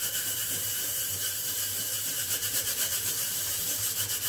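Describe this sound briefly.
Steady, rapid hand-scrubbing on the burnt-on black outer bottom of a frying pan, a continuous rubbing scour against the crusted surface, over a steady low hum.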